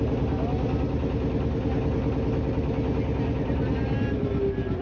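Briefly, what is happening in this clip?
Wooden fishing boat's engine running steadily as the boat travels.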